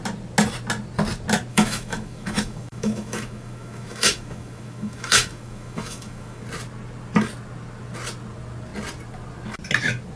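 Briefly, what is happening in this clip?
Small knife clicking and tapping against a tiny wooden cutting board while an onion is peeled and chopped.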